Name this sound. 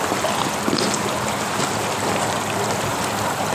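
magnet splash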